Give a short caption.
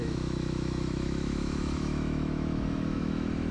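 Dirt bike engine heard from on board: it idles.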